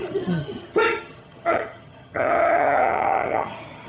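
Squawks from a yellow rubber squeak toy handled by a clown: two short squawks about a second apart, then a longer one that falls in pitch.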